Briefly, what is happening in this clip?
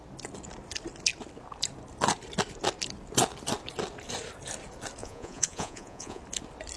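Close-miked eating of sauced noodles and dumplings: steady wet chewing and mouth clicks, broken by a few loud noodle slurps.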